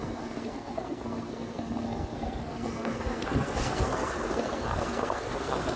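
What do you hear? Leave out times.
Kayak driven by an electric trolling motor, with water rushing and splashing from its wake along the hull.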